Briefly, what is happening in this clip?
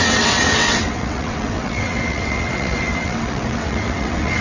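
Bench polishing machine's motor whining steadily while a metal motorcycle muffler is pressed against its spinning abrasive wheel, making a loud hissing rasp.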